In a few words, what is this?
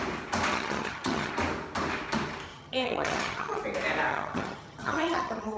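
treadmill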